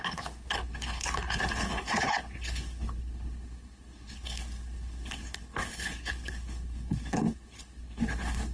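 Soft plastic rustling and scraping as a trading card in a thin penny sleeve is slid into a rigid plastic top loader by gloved hands, with a sharp click about five and a half seconds in and a louder knock about a second and a half later.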